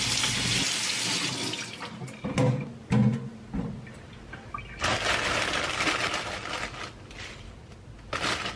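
Water running from a tap into a sink in two spells, with two sharp knocks about half a second apart between them.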